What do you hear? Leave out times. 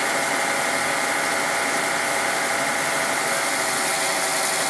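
Recycling plant machinery running steadily, a continuous mechanical drone with several constant hum tones.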